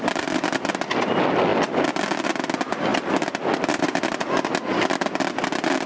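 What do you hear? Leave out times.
Daytime aerial fireworks: a dense, unbroken string of bangs and crackling from shells bursting overhead.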